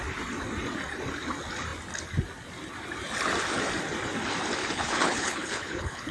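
Running water of a shallow stream, a steady rushing hiss that grows a little louder about halfway through, with one soft low thump near the middle.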